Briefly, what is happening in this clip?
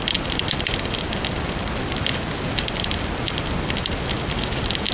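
Freshly lit campfire crackling and popping as its bundle of dry spruce-twig tinder burns on top of split wood, with irregular sharp snaps.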